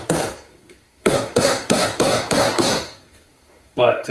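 Ball-peen hammer striking the edge of a silver cuff held on a steel bench block, widening and thickening the edge. One ringing blow at the start, then from about a second in a quick run of about eight metallic strikes, some four a second.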